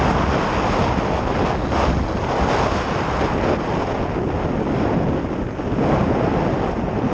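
Wind rushing over a GoPro's microphone at skiing speed, mixed with the hiss and scrape of skis on snow: a loud, steady, surging rush.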